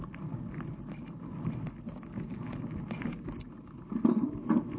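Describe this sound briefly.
Mountain bike rolling along a dirt trail.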